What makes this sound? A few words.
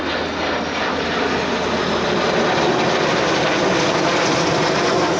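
jet aircraft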